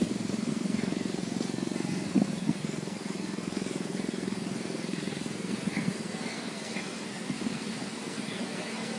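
Pitu-pitu hummer on a kite, droning steadily in the wind with a rapid flutter in the tone.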